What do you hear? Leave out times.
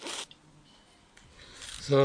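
A knife cutting a washed head of Chinese cabbage into thin strips on a cutting board, in several separate cuts.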